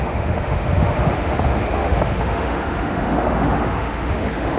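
Distant jet airliner on final approach, a steady engine rumble mixed with wind buffeting the microphone.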